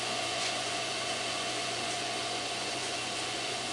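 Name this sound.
slab saw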